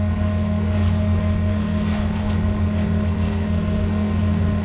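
Steady low electrical mains hum, with a few faint soft rustles.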